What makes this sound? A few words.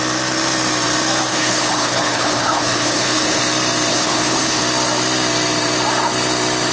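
model engine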